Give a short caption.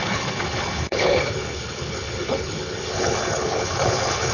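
Cream-and-masala gravy sizzling and bubbling under a steel lid in a kadhai, a steady hiss, with metal clinks from the lid.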